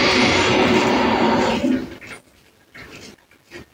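Aluminium double-edge safety razor with a Wilkinson Sword blade scraping through lathered stubble on the neck. One long stroke dies away about two seconds in, followed by a couple of short strokes near the end.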